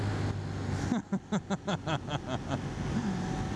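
Ducati Monster 1200R's V-twin engine running steadily under acceleration. About a second in, the steady note breaks into a quick run of about eight short bursts, roughly five a second, then settles back to a steady tone.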